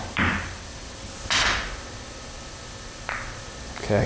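Pool cue tip striking the cue ball with side spin, then a click as the cue ball hits the object ball a moment later. A louder knock follows about one and a half seconds in, and a light click just after three seconds as the cue ball taps a ball in the row along the rail.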